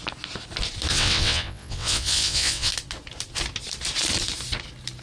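Clear plastic protective film being peeled off a tablet and handled: irregular crinkling and crackling with short rustles.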